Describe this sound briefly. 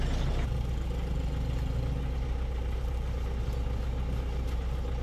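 Excavator's diesel engine running at high throttle.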